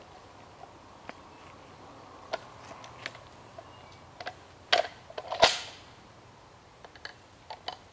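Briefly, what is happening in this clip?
Irregular metallic clicks and clacks of a Barrett .50 BMG rifle being handled and readied to fire.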